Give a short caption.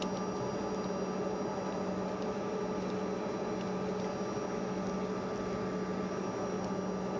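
Cabin noise of a Bombardier CRJ200 regional jet on the ground: the steady drone and hum of its rear-mounted turbofan engines at low power, holding an even pitch without spooling up.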